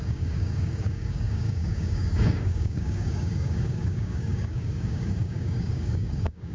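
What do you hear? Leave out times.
Steady cabin rumble of a Boeing 787 Dreamliner in flight, engine and airflow noise heard from a seat over the wing.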